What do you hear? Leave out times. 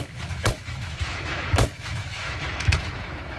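Aerial fireworks shells bursting with about a dozen sharp bangs at irregular spacing. A crackle and low rumble fill the gaps between them.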